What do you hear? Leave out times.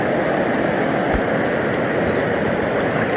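River water running over stones: a steady rushing hiss.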